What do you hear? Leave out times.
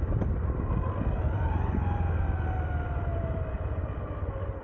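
Honda CB125F's single-cylinder 125 cc engine running on the move, its pitch rising and falling with the throttle.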